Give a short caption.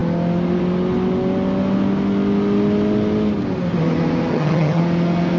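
Engine-swapped Honda Civic with a 3-inch stainless exhaust, heard from inside the cabin while accelerating.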